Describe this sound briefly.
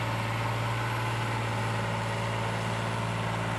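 John Deere 8210T crawler tractor's six-cylinder inline 8.1-litre diesel running steadily under load as it pulls a plough through soft, wet ground.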